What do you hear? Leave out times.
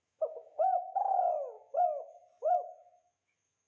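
Spotted dove cooing: four phrases, each of several quick coos that rise and fall in pitch, set apart by short pauses.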